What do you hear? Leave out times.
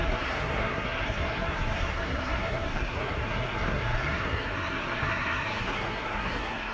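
Steady jet-aircraft noise on an airport apron during an Airbus A350-1000 pushback.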